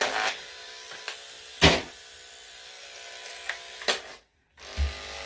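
Electric dog-grooming clippers start up and run with a steady buzz while clipping a freshly blow-dried coat. Three sharp knocks come through, the loudest about one and a half seconds in, and the buzz cuts out for about half a second near the end before resuming.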